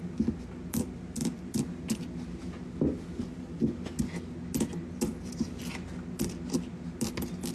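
A small shard tapped against a yellow-green glassy stone sold as an 'angel chime', giving about a dozen sharp, glassy clinks at irregular intervals, several of them ringing briefly. The piece is called an angel chime because it sings when struck. A faint steady hum lies underneath.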